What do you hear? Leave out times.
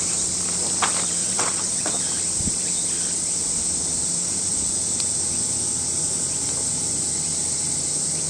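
Steady high-pitched drone of a summer insect chorus in the trees.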